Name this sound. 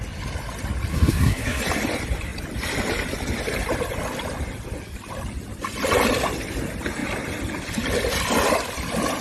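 ocean waves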